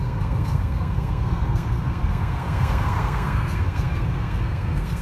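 Steady low road rumble of a car cruising on a freeway, heard from inside the cabin: tyre and engine noise. It swells briefly about three seconds in as another car passes close alongside.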